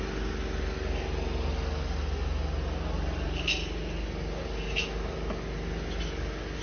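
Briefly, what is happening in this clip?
Steady low drone of a running engine, its pitch shifting slightly now and then.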